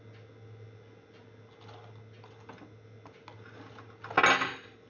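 Steady room hum with faint scattered clicks, then a brief loud clatter about four seconds in that lasts about half a second.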